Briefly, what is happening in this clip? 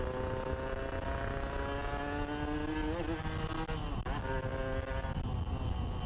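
Motorcycle engine pulling under acceleration, its pitch climbing slowly.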